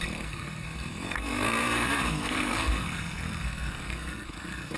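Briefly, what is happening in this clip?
Dirt bike engine ridden off-road, revving up and dropping back again and again as the throttle is worked, with occasional knocks and rattles.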